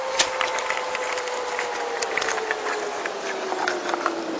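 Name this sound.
engine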